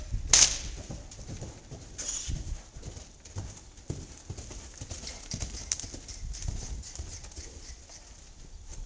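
Irregular hoofbeats of a horse running loose on soft dirt footing, dull thuds rather than ringing clops. A single sharp crack stands out about half a second in.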